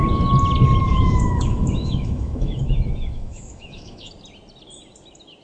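Outdoor ambience of many small bird chirps over a low rumbling wash of noise. A long steady whistled note holds through the first second and a half, then ends with a slight drop in pitch. The rumble falls away after about three and a half seconds, leaving only faint chirping.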